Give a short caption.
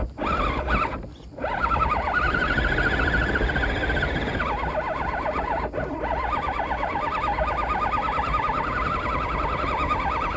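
Electric motor and gear drive of a 1/10 Axial SCX10 scale crawler whining while driving, picked up by a camera mounted on the truck.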